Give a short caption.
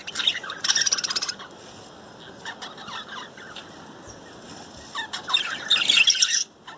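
Budgerigars chirping and chattering in bursts.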